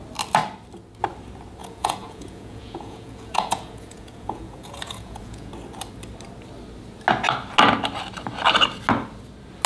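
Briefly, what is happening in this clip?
Hand-tool work at a workbench: scattered sharp clicks and taps of tools and parts being handled.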